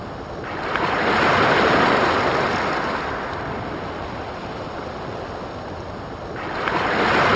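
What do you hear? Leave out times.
Ocean surf.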